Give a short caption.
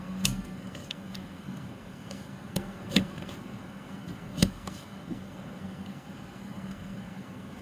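Plastic LEGO Technic parts being snapped and pushed together by hand: a dozen or so sharp, irregularly spaced clicks.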